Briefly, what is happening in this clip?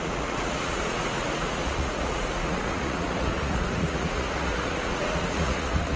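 Typhoon-force wind and torrential rain making a steady, heavy hiss.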